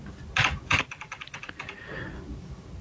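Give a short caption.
Computer keyboard and mouse clicks.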